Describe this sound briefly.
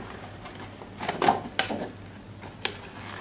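Clear plastic and cardboard packaging being handled and opened by hand: scattered clicks, taps and rustles.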